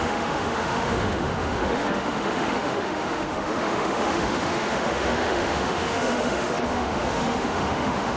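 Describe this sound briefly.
Street trams rolling along track set in the road, among road traffic; the old Hiroden 1900-series car (ex-Kyoto city tram) is coming closer. A steady, fairly loud noise.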